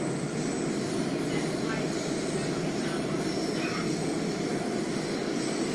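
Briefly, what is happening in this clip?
WMATA Kawasaki 7000-series Metro railcar running between stations, heard from inside the car: a steady rumble of wheels on rail, with faint high whines coming and going.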